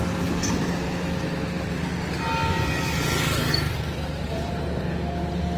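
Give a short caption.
Street traffic: a steady low engine hum.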